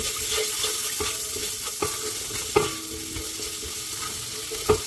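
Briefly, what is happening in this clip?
Shrimp frying in garlic butter in a wok, a steady sizzle, while a spatula stirs and scrapes them around the pan.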